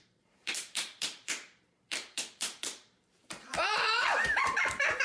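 Sharp hand claps and slaps in three quick runs of about five, each run under a second long, as two players play a hand-slapping game; excited voices and laughter break in about two-thirds of the way through.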